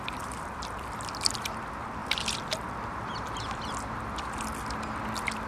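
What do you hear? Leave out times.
River water lapping against the bank, with scattered small splashes and drips, over a steady rumble of traffic crossing a bridge.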